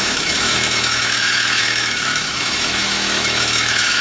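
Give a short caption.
Reciprocating saw cutting through a galvanized square-steel boat-trailer tongue, running steadily.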